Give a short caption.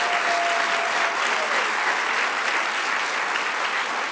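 An audience applauding: many people clapping at a steady level with no let-up.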